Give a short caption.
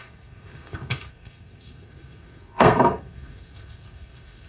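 A few light clicks and taps.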